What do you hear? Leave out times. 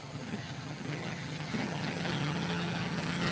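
Honda Africa Twin CRF1000L's parallel-twin engine revving hard as the bike accelerates on dirt, its note climbing and dipping through the revs over tyre and spray noise.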